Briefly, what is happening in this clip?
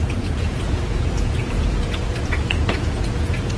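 Several cats eating soft homemade raw food from paper plates: faint, scattered small clicks of chewing and licking over a low steady hum. The food is ground, with bone meal instead of bones, so there is no crunching.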